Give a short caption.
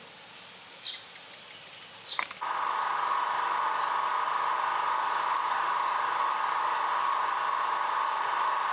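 A few short high chirps over quiet background.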